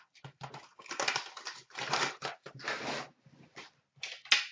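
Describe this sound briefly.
A cardboard trading-card hobby box and its foil-wrapped packs being torn open by hand: irregular rips, crinkles and rustles of cardboard and wrapper.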